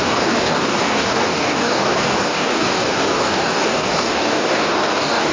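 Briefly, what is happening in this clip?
Muddy flash-flood water rushing and churning: a loud, steady noise of fast-moving water.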